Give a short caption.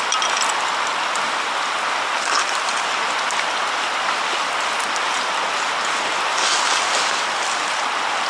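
Steady rush of a river, with scattered light clicks and knocks over it.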